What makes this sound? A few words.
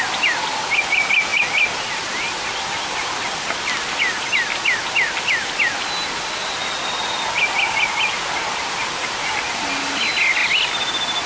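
songbird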